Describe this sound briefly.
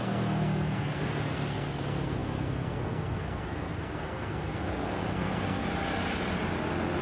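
Jet engines of a Boeing 737 airliner running at high power as it rolls along the runway.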